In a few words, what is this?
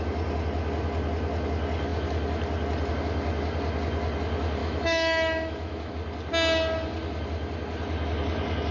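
train horn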